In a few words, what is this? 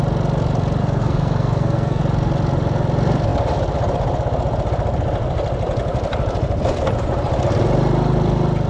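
motorbike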